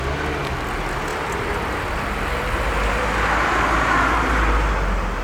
Berlin: Vermessungspunkt Maybachufer / Bürknerstraße - Klangvermessung Kreuzkölln ::: 27.11.2010 ::: 13:11
Berlin, Germany